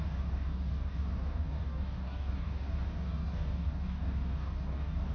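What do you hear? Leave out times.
Wind buffeting the microphone on the open top deck of a ship under way: a loud, steady low rumble with a rushing hiss above it.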